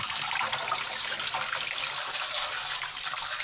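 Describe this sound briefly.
Kitchen tap running into a glass bowl in a stainless-steel sink while hands rinse blanched hijiki seaweed.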